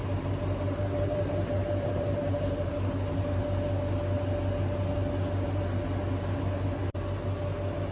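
Steady mechanical hum: a low drone with a fainter steady whine above it, cutting out for an instant about seven seconds in.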